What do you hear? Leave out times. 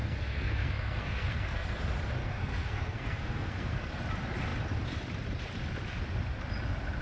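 Yamaha XT250 Serow's air-cooled single-cylinder engine running steadily at low road speed, heard from the rider's camera as a low rumble mixed with road and wind noise.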